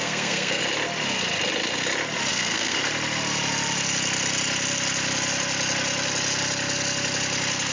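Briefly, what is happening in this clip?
1993 Kubota B7100 tractor's three-cylinder diesel engine running on a blend of used frying oil, kerosene and gasoline, heard close to its exhaust muffler. It runs steadily, with stretches where the engine note wavers up and down.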